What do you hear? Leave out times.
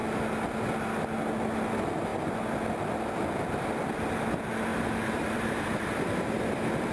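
Onboard sound of a Skyhunter 1.8 m RC plane in flight: its electric motor and pusher propeller running with a steady drone, mixed with wind rushing over the camera.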